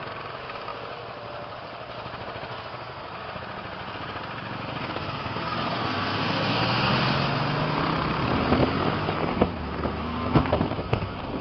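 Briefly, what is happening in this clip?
Vehicle engine and road noise.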